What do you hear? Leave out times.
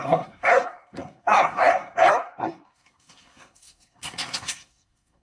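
A dog barking repeatedly in quick, loud calls.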